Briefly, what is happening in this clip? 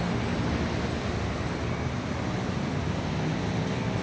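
Steady city road-traffic noise, mostly low in pitch, with no single vehicle standing out.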